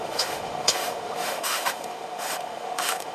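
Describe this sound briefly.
Irregular scrapes and light clicks of ground spice being scraped off a stone grinding slab (shil) and onto a plate.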